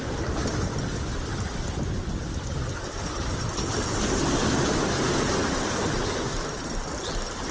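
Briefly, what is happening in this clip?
Gusting wind buffeting the microphone over sea surf washing against the rocks: a loud, steady rushing noise with a deep rumble that swells and eases.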